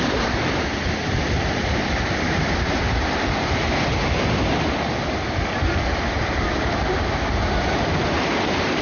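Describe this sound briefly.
Small sea waves breaking and washing up on a sandy beach.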